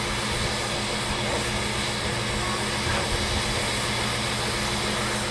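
Standing steam tank locomotive 75 1118 giving off a steady hiss of steam, with a low steady hum beneath it.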